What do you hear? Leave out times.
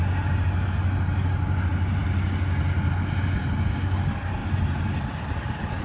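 Steady low drone of a boat's engine, heard on board while underway.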